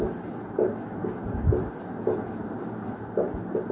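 Marker pen writing on a whiteboard in short strokes, with a quick run of strokes near the end.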